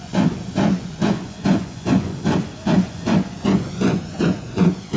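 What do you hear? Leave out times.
Steam exhaust beats of GWR Modified Hall 4-6-0 No. 6990, working hard.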